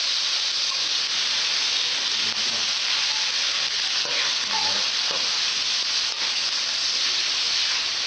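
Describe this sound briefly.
Chicken pieces frying in a metal wok with a steady sizzle, while a metal spatula turns them, scraping and clinking against the pan now and then.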